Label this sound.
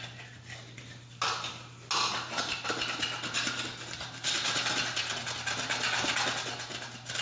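knife scraping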